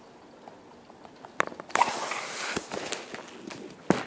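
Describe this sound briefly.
Handling noise from a handheld camera being moved about.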